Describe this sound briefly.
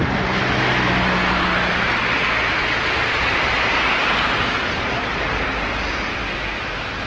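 Outdoor urban background of road traffic with wind on the microphone, overlaid by a run of sharp clicks and knocks through the first two-thirds.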